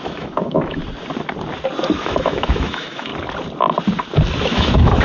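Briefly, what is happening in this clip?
Wind buffeting the microphone and water splashing against a sailing kayak's hull at sea.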